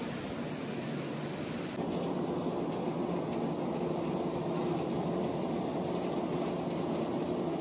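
Self-propelled grain loader running steadily, its scraper feeder drawing grain waste from the pile and throwing it up a chute into a truck body: a loud, steady mechanical din with a low hum. It grows slightly louder about one and a half seconds in.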